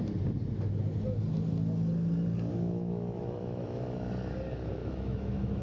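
Great Orme cable-hauled tram running along its track, heard from on board: a steady rumbling ride noise, with a humming drone that comes in about one and a half seconds in and fades near the end.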